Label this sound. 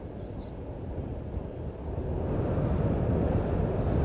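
rumble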